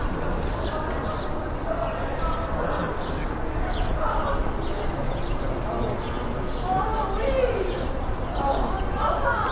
Sé e São Pedro, Evora, Portugal - Templo de Diana
Acoustic surroundings of Templo Diana, June 2006, AKG MS setup, Canford preamp, microtrack 2496